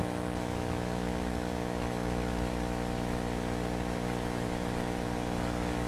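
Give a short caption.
Tweaker 180 FPV racing quadcopter in flight, heard through its onboard camera feed: a steady electric buzz of motors and hum, made of many fixed tones over a noisy hiss.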